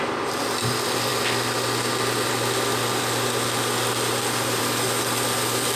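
Slices of marinated pork belly sizzling as they are laid into hot oil in a ceramic frying pan with chopsticks, with a few light clicks early on; the sizzle grows louder about five and a half seconds in as a second slice goes in. A steady low hum runs underneath.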